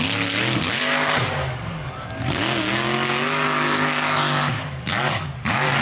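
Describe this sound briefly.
Mud truck engine revving in repeated swells.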